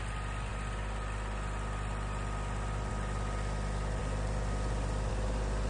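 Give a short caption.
Kubota L2501 tractor's three-cylinder diesel engine running steadily while driving a rear snowblower.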